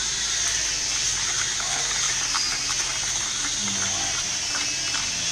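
A steady high hiss, with faint scraping and tapping of sticks stirring sand in coconut-shell bowls.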